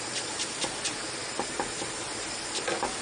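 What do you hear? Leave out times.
Kitchen knife chopping green onions on a round chopping board: scattered knocks.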